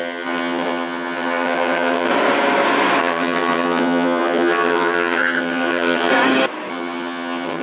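Car engines running hard as cars pass at speed, with a sudden cut a little under six and a half seconds in.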